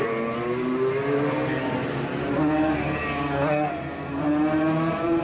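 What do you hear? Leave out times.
Several racing mopeds (50 cc Mofas) running together, their engines revving up and down with overlapping, rising and falling notes as they ride past one after another.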